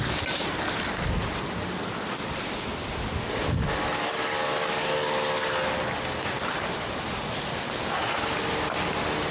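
Dry grass and brush rustling and crackling under a beagle puppy's paws and nose as it roots about, with a few low thumps, the loudest about three and a half seconds in.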